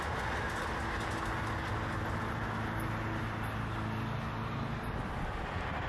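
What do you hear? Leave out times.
Amtrak train with a GE Genesis diesel locomotive passing and running away down the track: a rushing rumble of wheels on rail with a steady low engine hum. The noise eases off.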